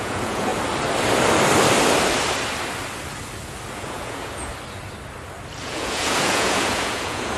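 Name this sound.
sea waves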